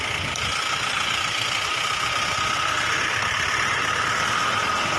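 Vehicle engine idling, a steady low rumble, with a steady high-pitched tone running over it.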